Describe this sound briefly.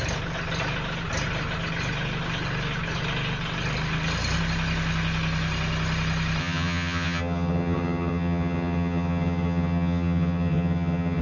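Mahindra 1626 tractor's three-cylinder diesel engine on a cold start after glow plug cycling. A few clicks and knocks come first.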